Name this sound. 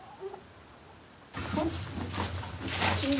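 rustling bedding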